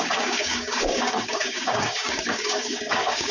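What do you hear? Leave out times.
Scouring sponge scrubbing a fan's wire guard in a basin of water, with small splashes and sloshing throughout.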